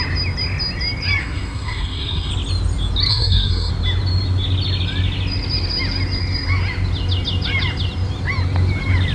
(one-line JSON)
{"title": "texel, duinen, in the forest", "date": "2009-07-05 12:09:00", "description": "morning time in a small forest - dense atmosphere with high wind whispers and several bird sounds including seagulls\nsoundmap international: social ambiences/ listen to the people in & outdoor topographic field recordings", "latitude": "53.08", "longitude": "4.76", "altitude": "7", "timezone": "Europe/Berlin"}